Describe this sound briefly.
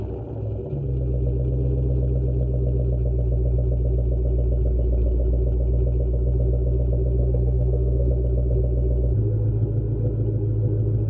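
A 2003 Mustang Cobra's supercharged 4.6 L V8 runs through an SLP Loudmouth cat-back exhaust. Just after starting it idles steadily.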